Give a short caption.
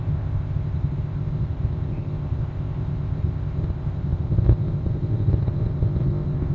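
Steady low rumble of wind buffeting an outdoor nest-camera microphone.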